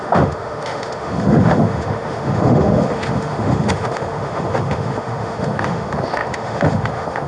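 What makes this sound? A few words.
footsteps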